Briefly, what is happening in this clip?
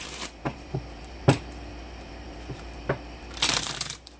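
A tarot deck being shuffled by hand: a few short bursts of cards rustling as they slide against each other, with several sharp taps in between.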